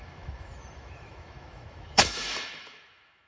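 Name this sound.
rifle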